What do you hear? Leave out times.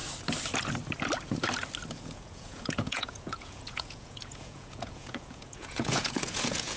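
Handling noises in an inflatable boat: clothing rustling and scattered sharp clicks and taps as a small perch and fishing tackle are worked by hand, in clusters rather than a steady run.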